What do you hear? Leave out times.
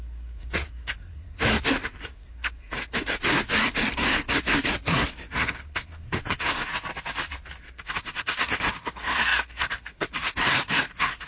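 Loose Lego pieces clattering and scraping as a hand rummages through a plastic storage tub, in dense bursts of clicks and rustling with quieter gaps between them.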